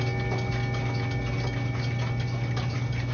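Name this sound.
clock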